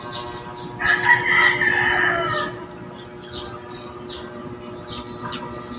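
A rooster crowing once, about half a second in, lasting under two seconds and falling in pitch at the end.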